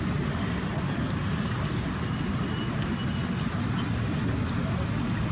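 Steady outdoor background: an even low rumble with insects trilling high and faint over it.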